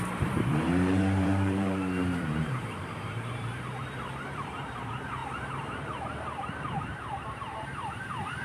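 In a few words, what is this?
siren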